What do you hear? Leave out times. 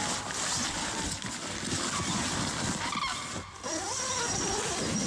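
Nylon tent fabric and a foam camping mat rustling and crumpling as they are handled close to the microphone inside a small tent, with a few short high chirps.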